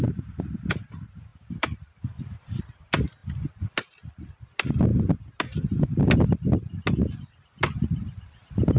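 Machete strikes cutting through dry grass and bamboo, sharp chops about once a second. Loud gusts of wind buffet the microphone, over a steady high drone of crickets.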